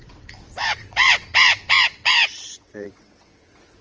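Parrot calling from the trees: five loud, harsh calls in quick succession, each rising and falling in pitch, followed by a short lower call near the end.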